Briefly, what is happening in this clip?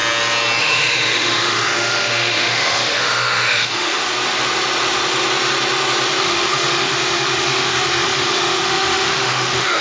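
A VEVOR 13-inch benchtop thickness planer running steadily with a shop vacuum drawing off its chips, planing a walnut board.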